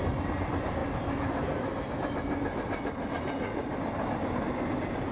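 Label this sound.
freight train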